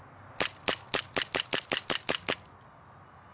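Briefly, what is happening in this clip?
Gas blowback airsoft pistol firing outdoors.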